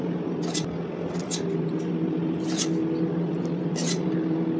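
Thick custard milk ladled onto rusks in a glass dish: a few short, soft wet scraping and splatting sounds about a second apart, over a steady low hum.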